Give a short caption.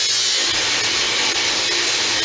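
Angle grinder with a cut-off wheel cutting notches into steel channel, a loud steady grinding hiss.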